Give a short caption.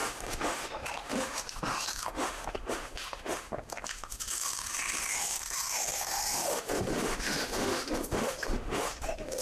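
Crunching and chewing of crinkle-cut chips, close to the mouth, bite after bite.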